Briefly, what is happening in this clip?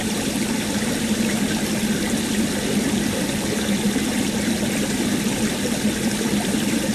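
Steady, even rushing noise like trickling running water, unchanging throughout.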